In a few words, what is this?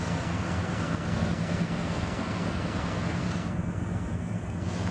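boat engine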